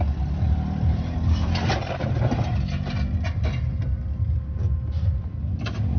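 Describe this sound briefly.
Car engines and exhausts running with a loud, steady low rumble.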